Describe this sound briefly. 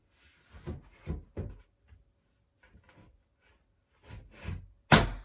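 The particleboard top panel of a flat-pack chest of drawers being set onto the carcass: soft knocks and rubbing as it goes into place.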